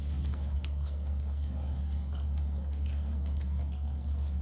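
Young macaques eating noodles by hand: soft, scattered chewing and mouth clicks, over a steady low hum.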